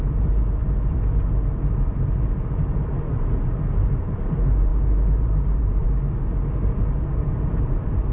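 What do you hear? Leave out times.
Steady low rumble of a car driving: engine and tyre noise at an even level, with no sudden sounds.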